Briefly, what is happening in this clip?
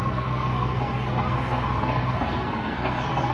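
Steady outdoor background rumble of distant road traffic, with a low hum underneath.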